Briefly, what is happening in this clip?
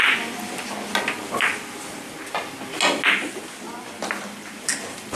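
Three-cushion carom billiard balls clicking against each other and the cue tip striking the cue ball: a series of sharp, irregular clicks.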